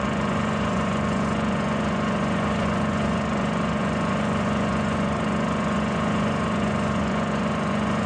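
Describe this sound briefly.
16mm film projector running: a steady mechanical whir of its motor and film transport, with a faint slow regular pulse.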